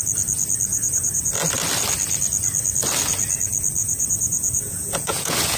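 A small curved knife cutting a point onto a thin wooden stick: a few short sharp scraping cuts, the sharpest near the end. Behind them an insect's high pulsing trill runs steadily and pauses briefly near the end.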